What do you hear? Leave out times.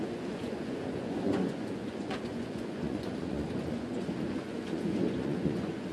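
Rain falling steadily.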